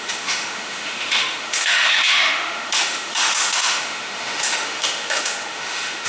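Stainless steel stockpots and a metal lid frame being handled: a harsh scrape of metal on metal about one and a half seconds in, then a run of clanks and knocks as the lid is fitted onto the pot.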